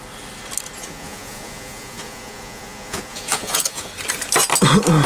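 Near-quiet background for the first three seconds, then a series of clicks and light rattles as a charger's circuit board, with its aluminium heatsink and wires attached, is handled and shifted on the table.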